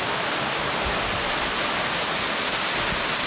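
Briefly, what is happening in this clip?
Waterfall plunging down a rock face into a pool.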